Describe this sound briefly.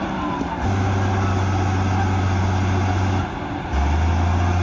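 Bulldozer's diesel engine running hard.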